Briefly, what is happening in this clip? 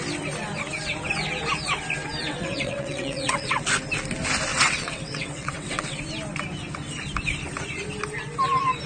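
A flock of Ayam Cemani chickens clucking, with many short high chirps throughout and a few sharp clicks.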